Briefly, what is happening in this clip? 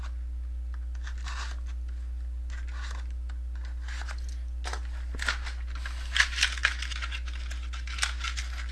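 Wrapping being torn and crumpled as a sealed box of trading cards is opened.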